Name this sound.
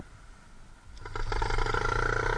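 two-stroke engine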